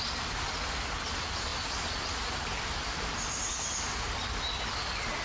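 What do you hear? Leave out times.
High chirps, short rapid trills and swooping calls of small animals.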